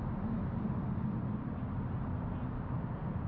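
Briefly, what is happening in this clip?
Steady low rumble of road traffic on the elevated steel truss bridge overhead, with no single passing vehicle standing out.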